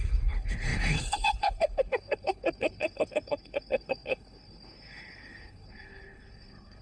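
A woman's loud, rough breathy sound, then a high cackling laugh: a rapid run of about five or six short 'ha' pulses a second for about three seconds, cut off at once and followed by only faint sounds. It is the eerie cackle of someone acting as though possessed.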